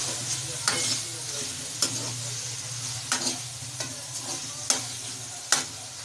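Karela and onion masala sizzling in a metal wok while a metal spoon stirs it, knocking and scraping against the pan about once a second.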